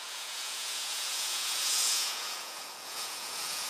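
Dyson DC Animal cordless handheld vacuum running, a steady rushing airflow noise that swells louder about two seconds in and again near the end.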